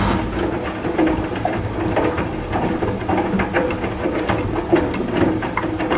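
AEG Lavamat 8000 front-loader turning its drum slowly to redistribute an unbalanced load before spinning. The motor's hum stops about half a second in, and then wet laundry and water slosh and flop inside the drum with soft knocks and clicks, the sharpest near the end.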